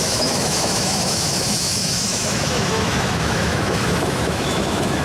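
ČSD 464.202 steam tank locomotive and its train of historic coaches rolling past on the track: a loud hiss fades out about two seconds in, leaving the steady rumble and clatter of the coaches' wheels.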